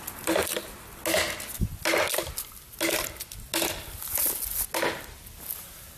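Heavy chopper knife, its blade made from a truck leaf spring, chopping into a log: a run of about nine sharp strikes of steel biting into wood, roughly one every half second to second.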